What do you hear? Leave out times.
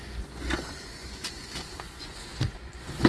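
Handling of an SUV's trunk luggage cover: scattered light plastic clicks and rustles.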